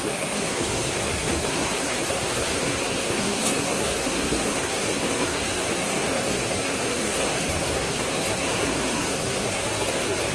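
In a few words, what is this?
river water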